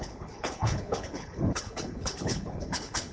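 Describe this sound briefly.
Passenger train carriage running along the track, with a steady low rumble of wheels on rail and frequent irregular knocks and clatters from the wheels and the rattling carriage.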